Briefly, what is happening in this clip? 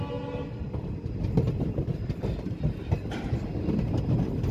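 Passenger train rumbling and clattering with repeated knocks and clicks from wheels and couplings.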